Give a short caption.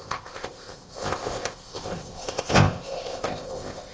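Bubble wrap crinkling and crackling as it is pulled off a folding camp stool's aluminium frame.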